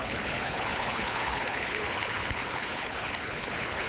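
Large audience applauding steadily, with a few voices calling out among the clapping.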